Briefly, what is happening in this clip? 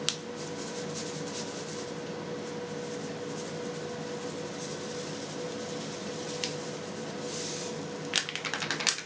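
A steady machine hum with a constant tone, under faint rustling as dry yeast is shaken from a paper packet over a bucket of molasses wash.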